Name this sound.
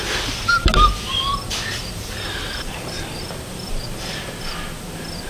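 knock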